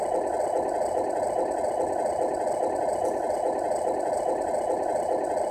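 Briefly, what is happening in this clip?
Simulated diesel truck engine idling from the Tamiya MFC-01 multi-function unit's sound module, played through the model's onboard speaker: a steady, evenly pulsing idle.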